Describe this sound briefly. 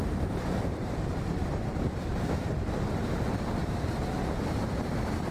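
A steady rush of wind buffeting the microphone of a camera mounted on the front of a Porsche 911 driving at road speed, with the car's road and engine noise underneath.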